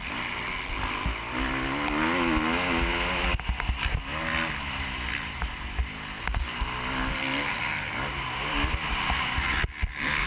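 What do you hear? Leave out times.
KTM SX350F's single-cylinder four-stroke engine heard onboard while racing on a dirt track, the revs repeatedly climbing and dropping back as the rider accelerates, shifts and rolls off for corners, over a constant rough rumble.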